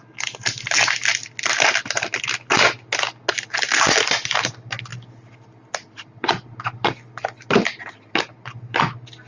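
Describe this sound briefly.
Foil wrappers of Upper Deck SPX hockey card packs being torn open and crinkled by hand. It comes in several bursts of crackling, with scattered sharp clicks between them.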